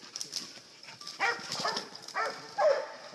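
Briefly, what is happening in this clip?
Hog-hunting dog barking steadily at a bayed hog.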